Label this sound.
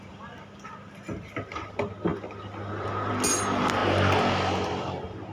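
traffic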